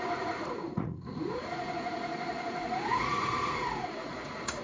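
Mini metal lathe's spindle and gears driven by a 1.2 hp brushless sewing-machine motor, whining as it runs. The pitch falls as the spindle winds down to a stop about a second in, then climbs straight back up as it restarts in reverse; it rises higher for a moment around three seconds in and falls away again near the end as the spindle slows.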